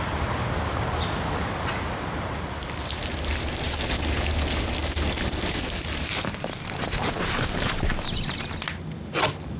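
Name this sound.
pouring water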